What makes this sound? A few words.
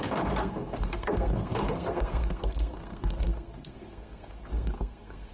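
knocks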